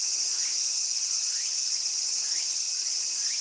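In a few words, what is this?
insects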